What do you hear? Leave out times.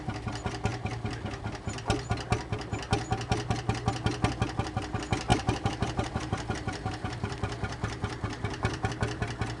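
Lanz Bulldog 25 PS tractor's 4.7-litre single-cylinder two-stroke hot-bulb engine idling, a steady run of rapid, even firing beats.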